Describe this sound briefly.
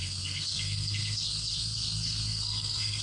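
Outdoor insect chorus: a steady high-pitched drone with fast, evenly repeated high chirps running through most of it.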